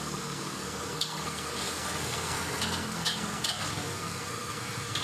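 Steel ladle and wok spatula clinking and scraping against a steel wok while sauce is stirred and sizzles, a handful of sharp clinks, most of them in the second half. A steady hum runs underneath.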